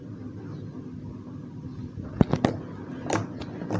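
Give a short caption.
Clear slime mixed with clay being squeezed and kneaded by hand, giving irregular small clicks and pops.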